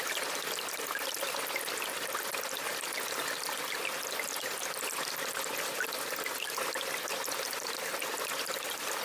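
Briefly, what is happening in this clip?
A small, calm river flowing steadily, an even rush of water with many small, sharp plinks and trickles over it.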